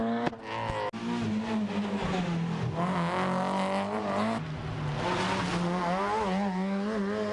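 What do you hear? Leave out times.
Rally cars' engines revving hard as the cars come through a tight corner one after another, the pitch falling as they slow and climbing again as they accelerate away.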